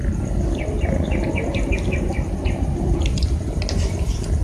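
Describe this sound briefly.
A bird chirping a quick run of about ten short notes.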